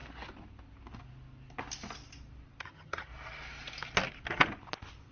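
Handling noise: scattered rustles and knocks with two sharp clicks, loudest about four seconds in, as the phone is moved and turned while filming.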